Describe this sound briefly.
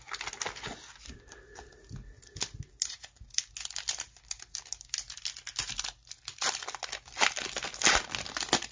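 A trading-card pack wrapper being torn open and crinkled.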